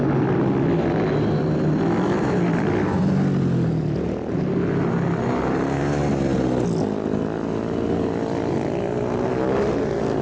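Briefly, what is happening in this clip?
Dirt-track racing motorcycles running hard around an oval, several engines heard at once. Their pitch rises and falls over and over as the riders open the throttle and ease off for the turns.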